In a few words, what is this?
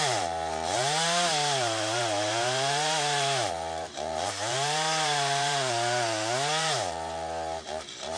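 chainsaw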